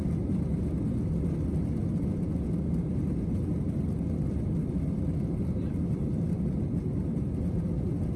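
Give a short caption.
Airbus A321-200 heard from inside the cabin as it rolls on the ground with its jet engines running: a loud, steady low rumble.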